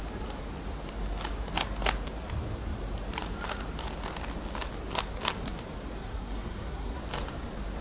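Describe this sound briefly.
3x3 Rubik's cube being turned by hand during a solve: irregular sharp plastic clicks as its layers snap round, sometimes several close together, with short pauses between, over a faint low steady hum.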